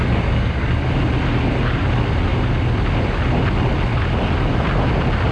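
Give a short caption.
BMW R1200GS Adventure's flat-twin boxer engine running steadily while riding, heard as a low, even drone under a constant rush of wind and road noise.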